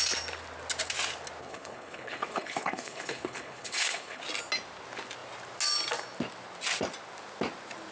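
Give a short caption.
Metal-on-metal hammer strikes on railway track hardware: sharp, irregular clanks, some with a short ringing tone, during hand track-laying work.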